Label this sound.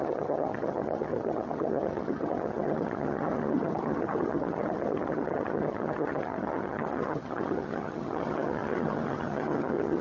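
horse hooves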